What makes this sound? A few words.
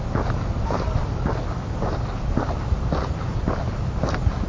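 footsteps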